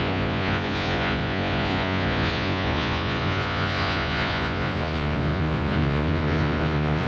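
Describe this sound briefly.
Automatic car wash heard from inside the car.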